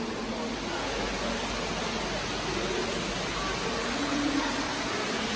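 Steady rush of water falling in a large indoor fountain, with a faint murmur of shoppers' voices.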